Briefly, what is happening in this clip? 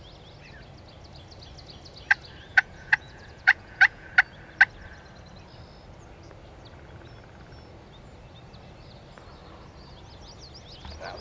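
Turkey yelps: three runs of about seven short, evenly spaced yelps.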